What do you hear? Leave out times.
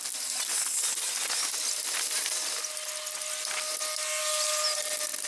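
Noise of a bicycle ride over city pavement: rattling, clicks and knocks from the bike and camera over street noise.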